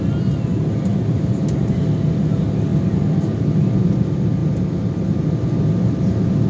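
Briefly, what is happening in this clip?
Steady cabin noise of an Embraer E-175 jet climbing after take-off: a deep rumble of its GE CF34 turbofans and rushing air, with a couple of steady engine tones running through it.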